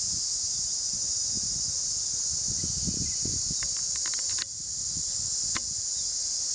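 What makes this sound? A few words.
insects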